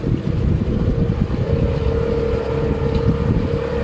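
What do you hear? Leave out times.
A motorboat's engine running steadily.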